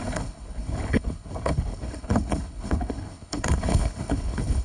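Handling noise from fingers rubbing and knocking against a hand-held phone close to its microphone: irregular scrapes and knocks, the loudest a little past halfway.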